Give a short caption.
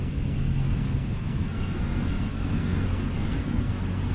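Yamaha motorcycle engine running steadily under way, with wind rushing over the helmet camera's microphone.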